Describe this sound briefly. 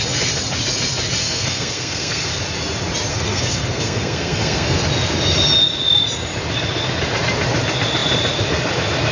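CSX intermodal freight train's cars rolling past close by, a steady rumble of steel wheels on the rails.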